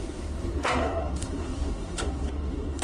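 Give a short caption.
A few wooden knocks as split logs are handled in a steel smoker firebox.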